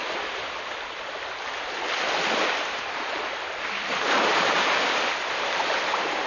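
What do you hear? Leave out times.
Small sea waves lapping and washing onto a rocky shore.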